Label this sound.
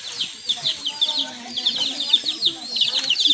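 animal calls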